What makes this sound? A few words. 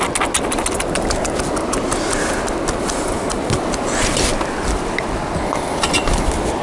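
handling noise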